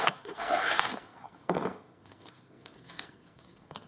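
Knife packaging being handled and its grey plastic tray taken out: a rustling, scraping noise for about a second, a shorter scrape a little later, then a few faint clicks.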